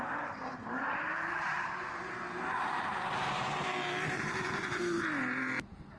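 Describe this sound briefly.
Rally car engines revving hard, pitch rising and falling through gear changes and lifts, with tyres squealing and scrubbing as the cars slide. Several cars are heard in turn.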